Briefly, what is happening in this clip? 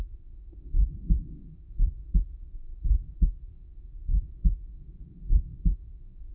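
Human heartbeat heard through a stethoscope placed at Erb's point on the chest.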